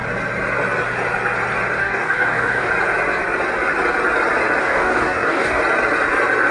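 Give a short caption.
A nursery white-noise sound machine hissing steadily, growing louder up close.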